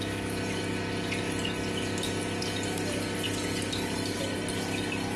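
Steady water bubbling and trickling in an aquarium, with faint drips, over a low steady hum.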